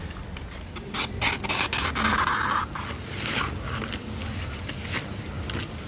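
Banana leaves rustling and a cloth towel rubbing and scraping across a banana leaf, wiping it clean. The loudest rustling comes in a cluster about a half to two and a half seconds in, followed by softer repeated rubbing strokes.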